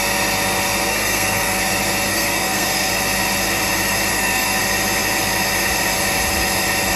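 Carpet-cleaning extractor's vacuum motor running steadily: an even hiss with a few steady whining tones, unchanging throughout.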